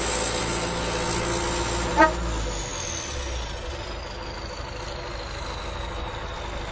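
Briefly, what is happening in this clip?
A heavy vehicle engine running steadily.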